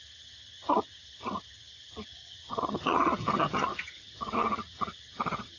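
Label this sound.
monkey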